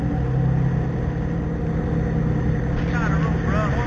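Boat motor running with a steady low drone while the boat is under way, with faint voices near the end.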